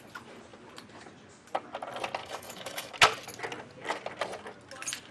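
A bunch of keys jingling and a key being worked into a door lock, a quick run of metallic clicks and rattles with one sharp click about three seconds in.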